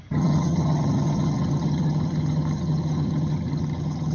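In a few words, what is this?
dog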